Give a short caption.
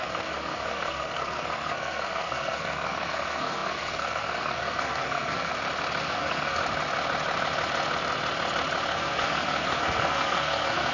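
Diesel engine of an Iveco rigid lorry running at low speed as the truck creeps slowly closer, growing steadily louder.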